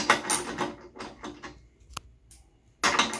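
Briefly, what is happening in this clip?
Hand socket ratchet clicking in runs as the trainer's mainframe bolts are tightened.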